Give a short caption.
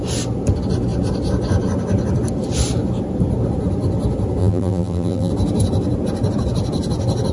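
Yellow wooden graphite pencil scratching faintly on paper in quick short strokes, sketching tall grass.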